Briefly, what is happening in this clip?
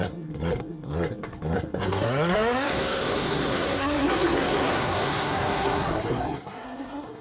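A BMW E46 3 Series Touring's engine revving repeatedly through its quad exhaust.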